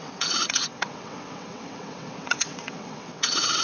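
Camera autofocus lens motor whirring in two short steady bursts, about half a second in and again for about a second near the end, as the focus hunts on a close-up. A couple of sharp clicks come between them.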